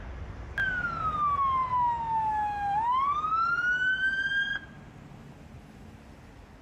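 Police van siren giving one short wail: it switches on suddenly, its pitch falls for about two seconds and climbs back up, then it cuts off abruptly, over a low road rumble.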